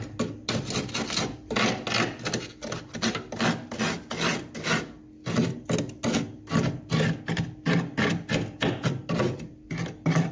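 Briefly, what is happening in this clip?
Metal spoon scraping frost off a freezer's inner wall in quick, repeated rasping strokes. The strokes come in runs broken by short pauses, over a steady low hum.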